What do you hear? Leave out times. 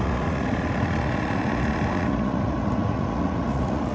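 Small air pump of an automatic upper-arm blood pressure monitor running steadily as it inflates the cuff, a constant motor hum.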